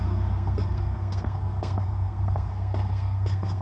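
Scattered light clicks and taps, like footsteps and small handling noises, irregularly spaced over a steady low hum.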